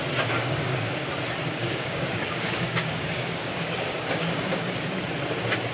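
Steady low hum and hiss of background machinery, with a faint click or two near the middle.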